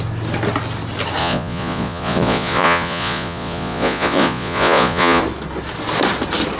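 A cardboard shipping box being opened and unpacked: flaps flexing and cardboard rubbing and rustling, with sharp knocks and scrapes as an inner box is lifted out near the end.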